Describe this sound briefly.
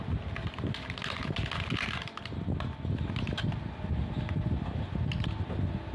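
Clear plastic mushroom packaging crinkling and rustling as beech mushrooms are pulled out of their tub by hand.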